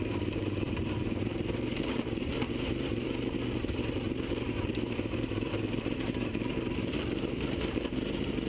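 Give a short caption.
Yamaha Super Ténéré's parallel-twin engine running steadily at trail speed on a rough dirt track.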